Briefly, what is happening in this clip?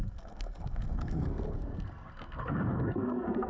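Muffled water noise heard underwater: uneven sloshing and gurgling, with low wavering tones now and then.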